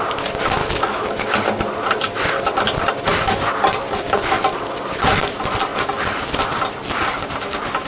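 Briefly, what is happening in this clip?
Cardboard jigsaw puzzle pieces being handled, shuffled and set down on a tabletop: an irregular run of light clicks and taps.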